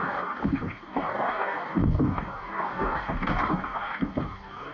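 Double-bladed kayak paddle dipping and splashing in the water, a stroke every second or so, with a heavy low thump about two seconds in.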